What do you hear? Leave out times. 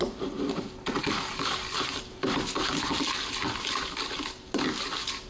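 Metal spoon scooping powder from a ceramic jar and stirring it in a small plastic bowl: a run of scraping and clinking against the jar and bowl.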